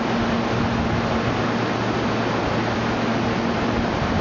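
A stopped Tobu 30000 series electric train idling at the platform: its roof air conditioning and on-board equipment give a steady hiss with a low hum.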